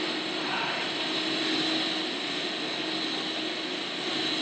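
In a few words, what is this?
machine noise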